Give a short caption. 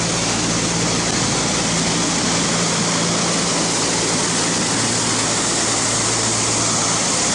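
A compact Boschung S3 street sweeper runs with a loud, steady mechanical rush.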